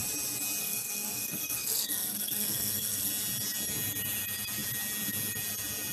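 Electric tattoo machine buzzing steadily while the needle works into skin.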